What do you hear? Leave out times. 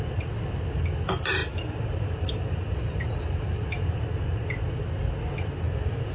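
Metal cutlery clinking against a plate or serving dish.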